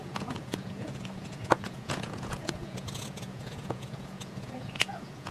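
Ohuhu alcohol markers handled over a sketchbook: scattered light clicks and taps, with two sharper clicks about one and a half seconds in and about four and a half seconds in, over a low steady hum.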